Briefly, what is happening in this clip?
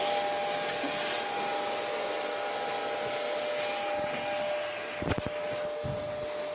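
Siemens Simodrive servo drive power module running on a test bench after repair, with its motor: a steady electrical whine of two tones over an even fan-like hiss.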